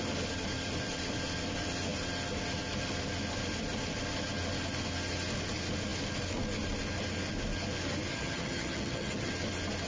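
Home-built 3D printer running, a steady mechanical hum made of several steady tones from its fans and motors, swelling slightly about halfway through.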